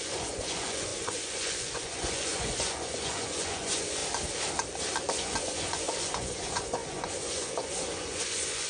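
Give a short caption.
Chicken stir-frying in a carbon-steel wok over a high-power outdoor wok burner: steady sizzling, with the metal Chinese ladle scraping and clacking against the wok many times as the food is tossed.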